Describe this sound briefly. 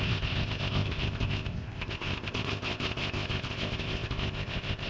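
Engine of a 1942 Chevrolet boom truck running as the truck drives, heard from inside the cab.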